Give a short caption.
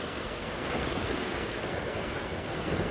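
Sea waves washing and breaking against a rocky shore, swelling louder a couple of times, with wind buffeting the microphone.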